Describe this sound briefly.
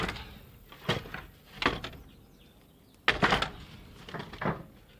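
Wooden plantation shutters knocking and clattering against a wooden frame as they are handled and laid in place: a scattered series of sharp wooden knocks.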